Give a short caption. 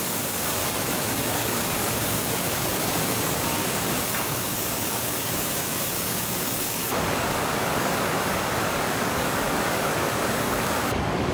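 Steady rushing hiss of a robotic car-body paint booth, its airflow and spraying robots running continuously. The hiss changes abruptly in tone several times as the shot changes.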